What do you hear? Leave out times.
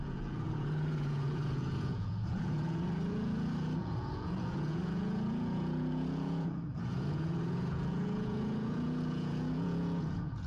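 Demolition derby car's engine, heard loud from inside the stripped cab, revving hard and easing off again and again, with a few brief drops where the throttle lifts.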